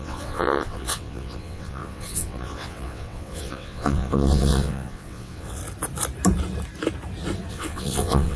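Someone eating instant noodles with a metal fork and spoon: slurping and chewing, with short clicks of the utensils, the loudest slurp about four seconds in. A steady low rumble runs underneath.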